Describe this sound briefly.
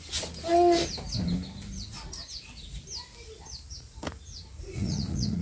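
Domestic chickens clucking now and then, with small birds chirping rapidly in the background.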